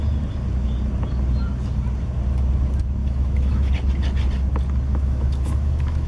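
A metal spoon clicking and scraping in a clay mortar as a sauce is stirred, with a quick run of clicks about two-thirds of the way in. A steady low rumble runs underneath.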